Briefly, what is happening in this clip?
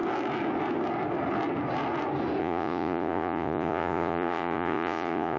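Jet engine noise from an F-35 fighter's single Pratt & Whitney F135 turbofan, loud and steady, as the jet climbs away after takeoff and turns overhead.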